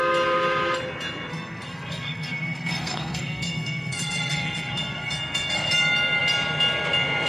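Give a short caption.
DART light-rail train coming into the platform.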